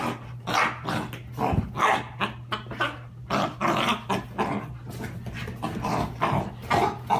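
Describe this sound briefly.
A puppy growling in play in short, irregular bursts while wrestling a blanket on a couch, over a steady low hum.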